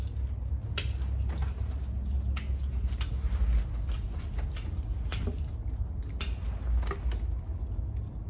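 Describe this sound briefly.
Hand pruning secateurs snipping cedar branches.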